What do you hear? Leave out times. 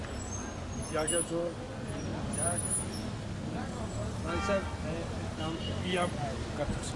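Street traffic noise with a vehicle engine idling close by.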